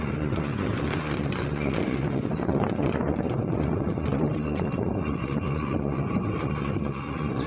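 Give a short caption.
Steady low rumble of a moving vehicle with wind noise on the microphone.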